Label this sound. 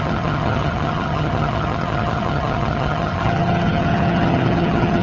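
engine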